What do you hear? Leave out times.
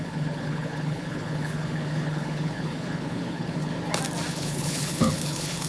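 Electric arc welding on a truck rear axle housing: a steady crackling sizzle from the arc.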